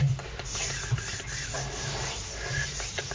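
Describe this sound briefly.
Paper being handled and rubbed close to the microphone.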